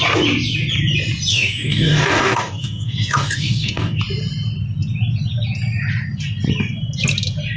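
Small birds chirping repeatedly, with a brief splash of water about two and a half seconds in as a bucket is tipped into the tank.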